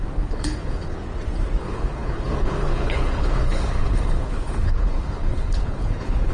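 Eating noodles: chewing, and wooden chopsticks and a wooden spoon stirring ramyun in a stainless steel bowl, with a few light clicks, over a steady low rumble.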